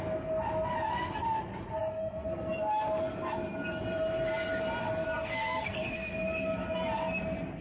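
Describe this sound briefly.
Theme-park train rolling along its track, heard from aboard: a steady rumble of the cars with a high wheel squeal that drops out and returns several times.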